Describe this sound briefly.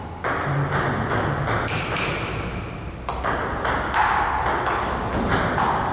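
Table tennis ball clicking off the table and the rubber-faced paddles.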